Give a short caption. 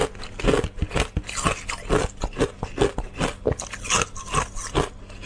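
Close-up crunching and chewing of a frozen matcha green tea ice bar: a rapid, continuous stream of crisp cracks as the ice is bitten and crushed between the teeth.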